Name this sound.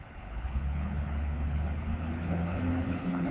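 forklift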